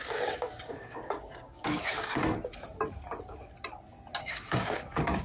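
A metal spatula and a ladle scrape and clank against a pan as fried chicken feet are tossed in a thick sauce. The knocks and scrapes come irregularly, with the loudest clanks about two seconds in and near the end.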